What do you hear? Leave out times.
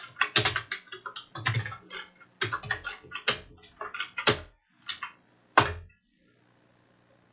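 Computer keyboard typing in irregular bursts of quick keystrokes, separated by short pauses.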